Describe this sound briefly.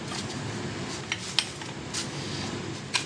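Motorcycle footpeg and peg-holder parts clicking and clinking together as they are handled and fitted by hand. The sharp clinks are irregular, a dozen or so, over a faint steady hum.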